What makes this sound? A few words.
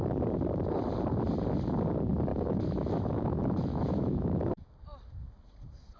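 microphone noise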